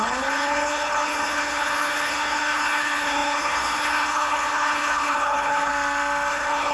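Air-powered sander starting up for wet sanding chrome, its whine rising quickly to a steady pitch and running on evenly.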